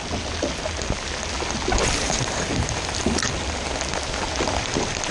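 Light rain pattering on the water and boat, with scattered small ticks and one sharp click about three and a half seconds in.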